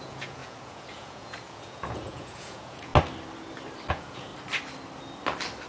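A basketball bouncing on an asphalt court: a handful of sharp smacks, roughly a second apart, in the second half.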